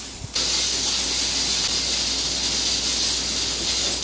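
A steady high hiss that starts abruptly about half a second in.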